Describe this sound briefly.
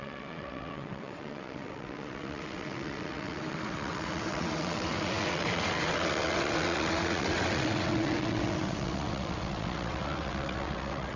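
Ferrari three-seater Formula 1 car's V10 engine accelerating hard.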